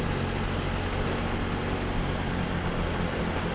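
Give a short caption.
Yamaha Mio GT scooter's single-cylinder engine running steadily while riding, with a steady rush of wind and road noise.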